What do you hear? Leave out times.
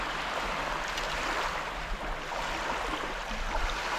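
Steady rush of flowing river water, with a few faint low knocks.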